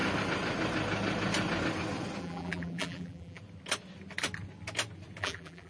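Mitsubishi Triton's common-rail diesel engine running rough, the sound dropping off about halfway through, with several sharp irregular clicks in the quieter part. The mechanic blames the rough running and white smoke on leaking injectors or on the combustion chamber.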